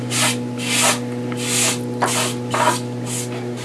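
Repeated short scratchy rubbing strokes, about seven in four seconds, over a low steady hum.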